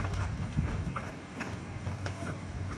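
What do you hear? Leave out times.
Scattered metal clicks and knocks as a stuck old tractor engine is levered over by hand with a long steel bar.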